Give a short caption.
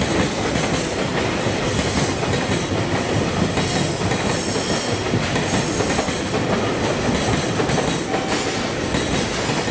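Freight train of container flatcars rolling steadily past on the rails: continuous wheel-and-rail rumble with rhythmic clickety-clack as the wheels cross rail joints, and a brief thin wheel squeal now and then.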